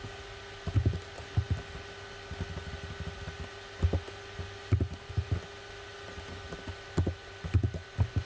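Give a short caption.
Irregular keystrokes on a computer keyboard, typed in short clusters with pauses between, over a steady faint electrical hum.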